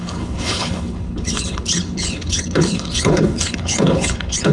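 Hand lever grease gun being pumped into a mower deck spindle's grease fitting. Small clicks, then four sharp strokes of the lever in the second half, roughly one every two-thirds of a second.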